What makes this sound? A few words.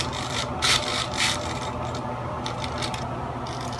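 rubbing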